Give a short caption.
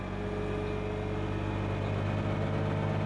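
Truck's diesel engine running steadily to drive the hydraulics of its truck-mounted knuckle-boom crane as the boom unfolds, with a steady hum that grows gradually louder.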